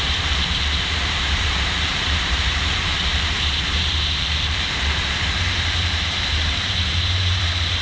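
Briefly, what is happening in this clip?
Car engine running under steady load at track speed, a low drone, with wind rushing over a hood-mounted action camera.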